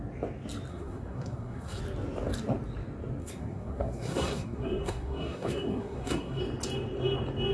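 Eating rice by hand: fingers squishing and mixing basmati rice with curry on a steel plate, and chewing a big mouthful, with scattered short wet clicks.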